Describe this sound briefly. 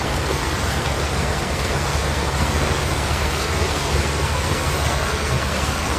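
Steady outdoor riverside ambience: an even hiss of flowing river water under a constant low rumble of wind on the microphone.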